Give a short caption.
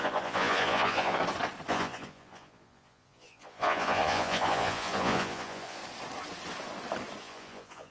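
A chicken tractor dragged by rope across pasture grass on the old board fixed under it as a sled.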